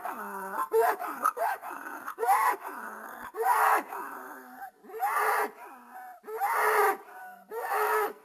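Invented dinosaur calls for a horned ceratopsian: a string of short, pitched calls that bend up and down. They come closely at first, then about one a second.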